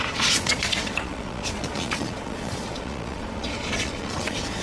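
Pages of a photobook being handled and turned: a short paper swish and a few sharp ticks in the first second or so, then a softer rustle near the end.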